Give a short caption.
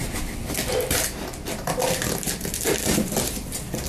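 Scissors cutting through plastic packing tape on a cardboard box, with the tape crinkling and the box being handled.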